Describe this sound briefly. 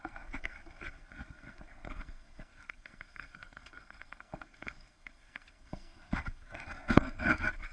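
Downhill mountain bike ridden hard over a rough dirt trail, heard from a bike-mounted camera: tyres on dirt, rattling and sharp knocks from the bumps. It comes in louder and quieter stretches.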